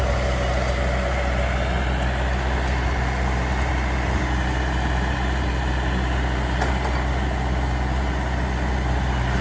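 Diesel engine of a tracked excavator running steadily as it works demolition rubble, a deep, even hum.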